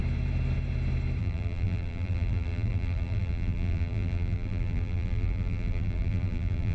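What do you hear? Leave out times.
A light aircraft's engine and propeller running steadily in flight, a loud continuous drone with a deep hum.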